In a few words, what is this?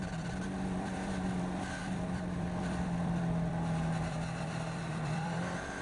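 race car engine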